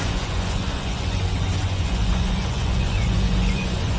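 A single sharp crack of an air-rifle shot about a third of half a second in, over a steady low rumble, with a few faint high chirps near the end.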